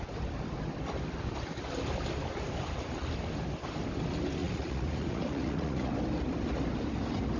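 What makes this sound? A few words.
boat engine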